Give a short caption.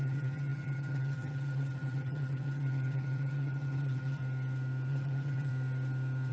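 Hot air rework station's blower running on a low setting, a steady low hum, while it heats a resistor on a laptop motherboard to desolder it.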